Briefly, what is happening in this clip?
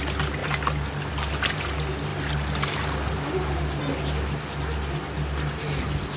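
Batik fabric being hand-scrubbed and swished in a plastic tub of water, with irregular splashing and trickling, to wash out the last wax residue after boiling. A steady low hum runs underneath.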